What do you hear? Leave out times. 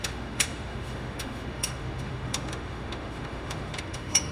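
Scattered light clicks and small knocks of hand work in the engine bay as the PCV valve hose is worked loose around the carburetor and valve cover, over a low steady hum.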